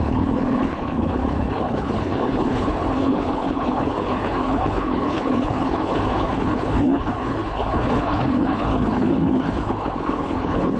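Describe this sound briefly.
Dirt bike engine running under load, rising and falling in pitch as the throttle is opened and closed.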